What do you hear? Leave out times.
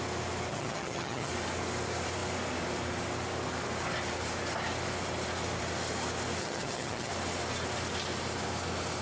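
An excavator's diesel engine running steadily at a constant speed.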